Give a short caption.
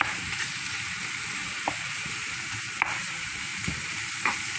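Chopped chicken sizzling in a frying pan while a wooden spatula stirs it, with scattered sharp taps and scrapes of the spatula against the pan. The chicken is cooking in the juices it has released.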